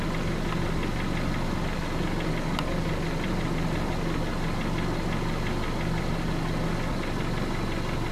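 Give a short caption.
Steady low engine hum, like a motor idling.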